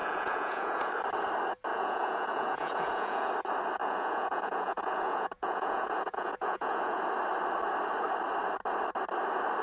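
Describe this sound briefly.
Cobra CB radio's speaker putting out a loud, steady rush of static from the received channel, broken by a few brief dropouts.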